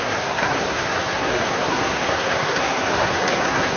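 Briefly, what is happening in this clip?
Steady rain falling, an even hiss with a few sharper drop taps.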